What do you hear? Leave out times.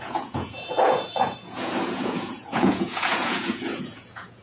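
Cardboard box and plastic bubble wrap being handled as a boxed speaker is pulled out: scattered rustles, scrapes and knocks.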